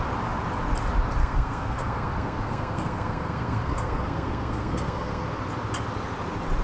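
City street traffic: a steady rumble of passing cars, with a few faint clicks scattered through it.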